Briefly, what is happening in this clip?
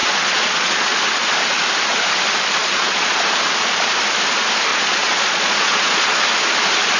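Mountain stream rushing down a small rocky cascade in a steady loud rush.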